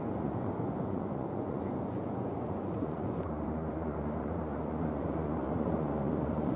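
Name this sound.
model jet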